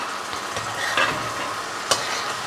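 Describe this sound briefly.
Chicken wings sizzling as they brown in their own juices in a pot with no liquid added, stirred with a metal spoon.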